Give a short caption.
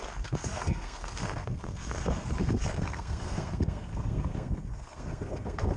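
Skis scraping and hissing over groomed, corduroy-textured snow during a downhill run, with wind rumbling on the body-mounted camera's microphone.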